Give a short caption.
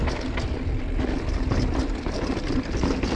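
Mountain bike descending a dirt trail: wind rushing over the bike-mounted camera's microphone, with tyre and frame rattle and a steady buzz from the rear freehub coasting.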